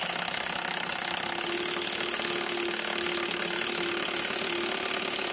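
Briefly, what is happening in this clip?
Impact wrench fitted with a heavy weighted socket hammering on the 22 mm crank pulley bolt of a Toyota 2JZ engine. A few short bursts come first.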